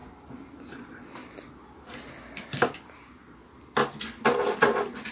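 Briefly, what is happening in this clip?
Die-cast toy cars handled and set down on a wooden tabletop.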